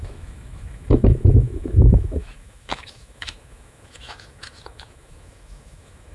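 Handling noise as the phone on its stand is picked up and moved: a cluster of loud dull knocks and bumps between about a half and two seconds in, then a few faint clicks.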